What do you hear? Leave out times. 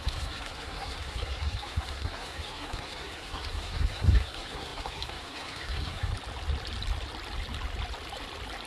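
Steady rush of running water.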